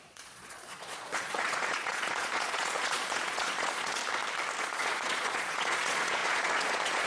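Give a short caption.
Audience applause.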